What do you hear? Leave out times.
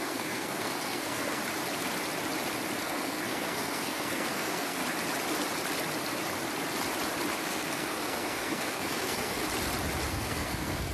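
Shallow river rushing over rocks: a steady wash of water noise.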